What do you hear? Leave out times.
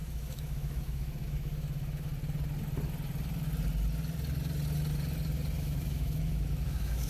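Car engine and road noise heard from inside the cabin while driving slowly: a steady low rumble.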